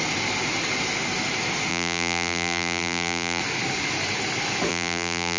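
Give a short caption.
Large sawmill band saw running steadily as a teak log on a hand-pushed carriage is fed through the blade: a constant rushing noise with a steady high whine.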